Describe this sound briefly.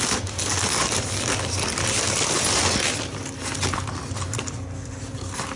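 Clear plastic packaging bags crinkling and rustling in irregular bursts as clothing is handled and pulled out of them, with some tearing.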